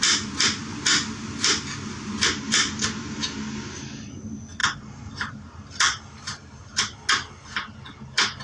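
A kitchen knife chopping beetroot finely on a cutting board: sharp, regular knocks about two a second. A steady background hum fades out about four seconds in.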